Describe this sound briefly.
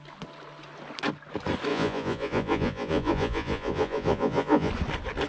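Small hand pruning saw cutting through a dead log.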